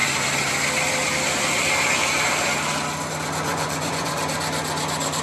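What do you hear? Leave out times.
Gas engine, which sounds like a truck engine, driving a circular sawmill blade through a log, with the hiss of the blade cutting wood.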